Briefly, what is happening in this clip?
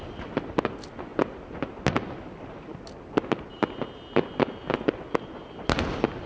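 Aerial firework shells bursting in quick succession.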